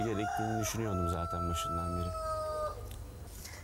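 A rooster crowing once: a long call that rises, then holds a slightly falling note for nearly two seconds and stops about two and a half seconds in.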